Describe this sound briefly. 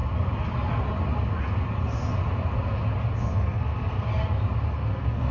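Montjuïc funicular car running downhill through its tunnel, heard from inside the car: a steady, loud low rumble of the wheels on the rails.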